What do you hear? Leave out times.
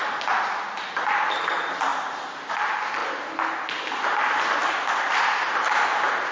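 Table tennis rallies.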